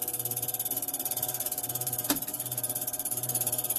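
Electric drive motor and gearing of a boat lift running steadily as it raises the boat toward its top limit, with a fast even ticking over a low hum that swells about once a second. A single sharp click comes about halfway through.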